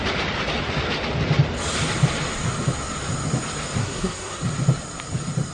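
Railway train rolling along, its wagons rumbling and the wheels clacking over the rail joints with a rhythmic low knock, growing slowly fainter.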